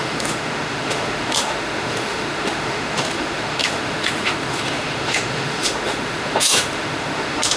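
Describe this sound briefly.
Close-miked eating sounds: a man chewing and gnawing grilled marinated rib meat off the bone by hand, with irregular wet lip smacks and mouth clicks.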